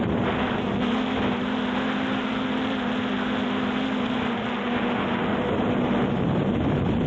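A multirotor drone's propellers humming steadily while it hovers, with wind rushing and gusting across the microphone.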